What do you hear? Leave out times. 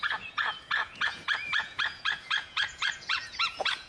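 White-tailed eagle calling.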